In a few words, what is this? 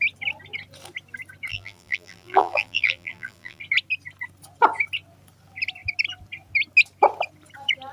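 chickens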